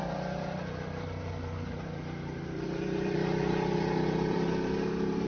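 Motorcycle engine running while riding, heard from on the bike. It pulls steadily at first, then about halfway through it gets louder and its note climbs as the bike accelerates.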